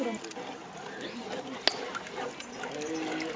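Several people talking quietly in the background, with a single sharp click about two seconds in.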